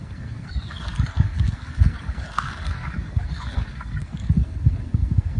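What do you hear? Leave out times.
Small waves lapping at a pond's edge, with gusts of wind rumbling on the microphone.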